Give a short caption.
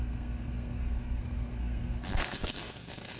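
High-voltage electrical arc on a utility pole as a red-bellied woodpecker bridges the transformer terminals and is electrocuted.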